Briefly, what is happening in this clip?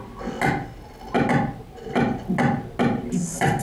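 Sperm whale clicks recorded underwater.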